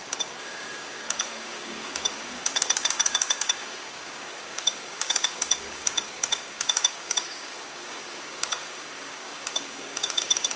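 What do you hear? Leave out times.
Radio control transmitter beeping at each button press while throttle curve values are stepped.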